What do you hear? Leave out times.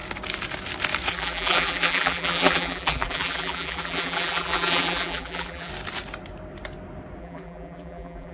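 Clear plastic packaging bag crinkling as hands work it open to free a felt keyboard sleeve.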